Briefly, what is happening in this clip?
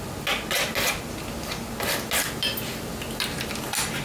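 Metal palette knife working over a painted board.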